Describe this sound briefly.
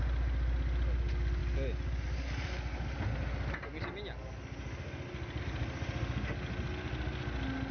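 Hitachi Zaxis hydraulic excavator's diesel engine running steadily under work as the machine digs and swings mud to fill a ditch.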